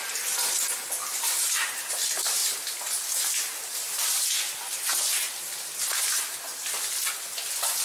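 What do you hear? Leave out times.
Footsteps crunching and scuffing over small loose rocks on a cave floor, echoing.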